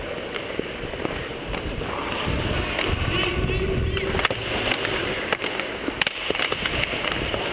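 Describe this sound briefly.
Ice hockey play on the rink: skate blades scraping and carving across the ice.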